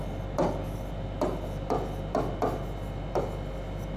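Pen tip tapping and scratching on the glass of an interactive display board while words are handwritten: irregular short ticks, about two a second.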